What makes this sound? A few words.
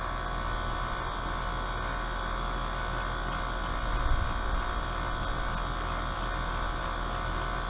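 ratchet wrench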